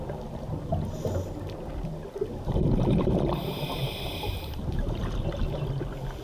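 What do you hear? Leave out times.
Scuba diver breathing through a regulator underwater.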